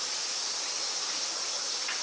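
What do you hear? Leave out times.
Steady high-pitched insect chorus.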